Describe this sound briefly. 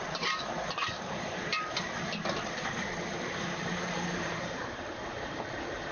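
Instant noodles being stir-fried in a wok.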